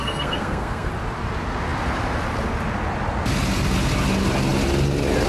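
Full-size van towing an Airstream travel trailer drives up and pulls in close, its engine and tyres growing louder over the last two seconds, over a steady wash of road traffic noise.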